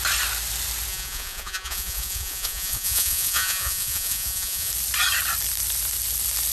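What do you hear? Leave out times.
Noodles stir-frying on a large flat tawa: a steady sizzle.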